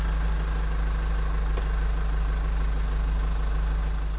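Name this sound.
car engine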